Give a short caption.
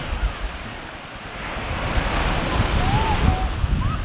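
Sea waves washing ashore.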